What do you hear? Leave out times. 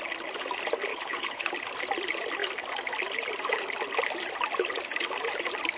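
Small rocky stream trickling and splashing over low cascades between boulders, a steady even flow.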